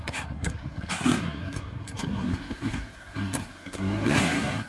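A vehicle driving past on the street, its noise swelling and fading, loudest near the end, over scattered light clicks.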